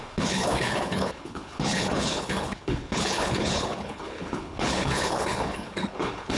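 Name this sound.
punching bag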